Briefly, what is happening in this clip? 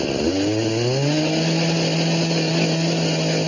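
Pull-start gas-powered blender.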